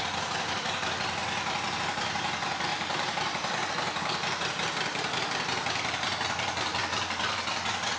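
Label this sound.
motorcycle engine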